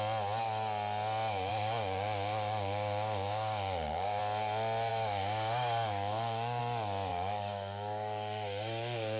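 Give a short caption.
Stihl 070 two-stroke chainsaw running loudly and without a break, its engine pitch dipping and rising over and over.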